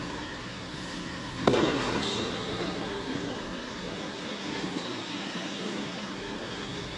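One sharp tennis ball impact about one and a half seconds in, ringing on in a large indoor tennis hall, over steady background noise; a lighter knock comes at the very end.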